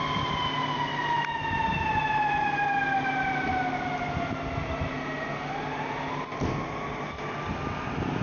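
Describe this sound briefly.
Fire engine siren wailing.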